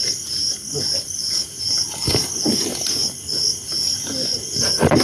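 Crickets chirping steadily at night, a high pulsing chirp about twice a second over a continuous higher trill, with faint rustling underneath. Near the end, two sharp loud slaps or knocks.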